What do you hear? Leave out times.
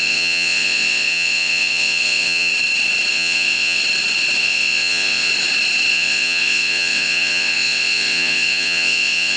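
F-15J Eagle fighter's jet engines running steadily on the ground after start-up: a loud, even, high-pitched whine of several held tones over a jet rush, with no rise or fall in pitch.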